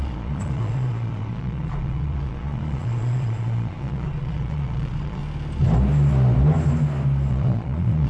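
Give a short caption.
Honda race car's four-cylinder engine revving while the car stands still, heard from inside the cabin.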